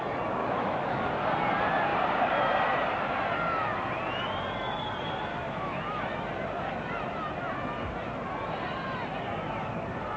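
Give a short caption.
Large football-ground crowd shouting continuously from the terraces.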